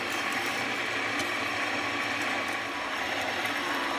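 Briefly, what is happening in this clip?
Benchtop drill press running as a number 36 bit drills screw holes in an aluminum block, with a steady motor sound.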